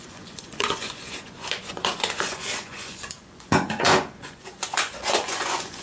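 White paper wrapping rustling and crinkling as it is pulled off potted cacti in a cardboard box, with two sharp knocks about three and a half seconds in as a pot is handled.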